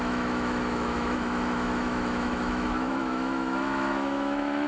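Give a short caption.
Onboard sound of a 2010 Aprilia RSV4's V4 engine being ridden hard on a race track. Its pitch climbs under throttle and drops sharply several times at gear changes, and falls more slowly as the bike slows for corners.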